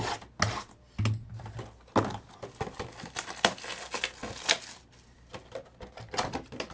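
A cardboard box of Playbook football cards being handled and opened on a table: an irregular run of sharp taps, knocks and scrapes.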